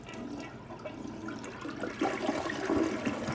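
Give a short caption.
A 2004 Kohler Highline toilet with the Ingenium flush system flushing.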